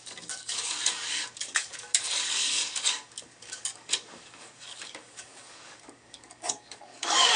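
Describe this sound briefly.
Tennis racket string being woven over and under the main strings and drawn through, heard as repeated hissing zips of string rubbing on string.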